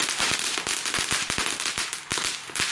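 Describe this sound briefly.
TNT Fireworks 'Unglued' fountain burning.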